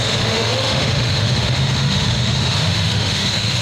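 Several demolition derby cars' engines running hard together in a steady low rumble, with one short rev about half a second in.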